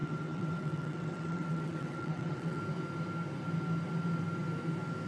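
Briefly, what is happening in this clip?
Cabin noise of a Boeing 777-200ER taxiing: a steady drone of its Rolls-Royce Trent engines at taxi power and the cabin air conditioning, with a thin steady whine over a low hum.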